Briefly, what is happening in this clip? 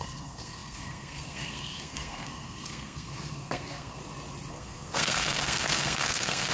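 Korean chive pancake (buchujeon) with mussels and squid frying in hot oil in a pan.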